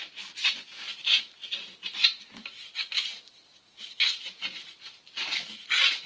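A paintbrush wet with petrol scrubbed in short, irregular strokes along the bead seat of a steel wheel rim, degreasing the rim before bead sealant goes on.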